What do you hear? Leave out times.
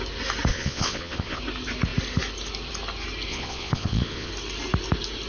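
Week-old collie puppies suckling at their mother while she licks and nuzzles them.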